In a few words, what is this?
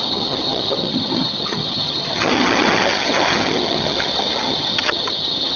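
splash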